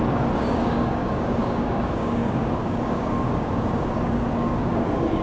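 Steady train-station background noise: an even rumble with faint hums running through it.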